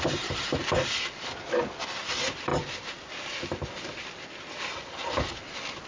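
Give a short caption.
Handling clatter from a small THANKO bento-box rice cooker and its non-stick inner pot on a wooden shelf: several sharp knocks.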